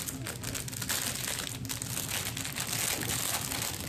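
Gift wrapping crinkling and rustling as it is unwrapped by hand, in a run of irregular crackles.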